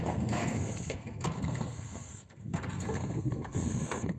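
Thin sheet-metal roofing being worked by hand: the ridge flashing is pulled and scraped and the metal tile sheets rattle underfoot, with a few sharp clicks over a steady low rumble that briefly dips about two and a half seconds in.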